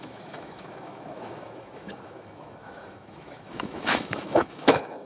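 Small boat on open sea: a steady wash of water and wind noise, broken near the end by three loud, short bursts.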